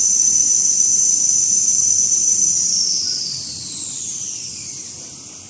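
High-pitched whine of the toilet paper rewinding line's drive running at speed, holding steady, then falling in pitch and fading from about two and a half seconds in as the machine winds down.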